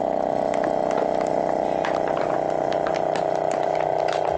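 CASO FastVac 500 vacuum sealer's pump running steadily, drawing the air out of a bag holding an empty aluminium drink can on its moist setting with gentle vacuum strength. Scattered crackles and clicks come through as the plastic bag tightens and the can starts to give.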